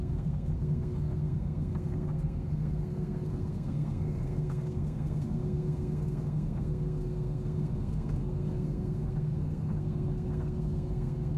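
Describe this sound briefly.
Steady cabin drone of an Airbus A320 after landing, from the engines and air systems.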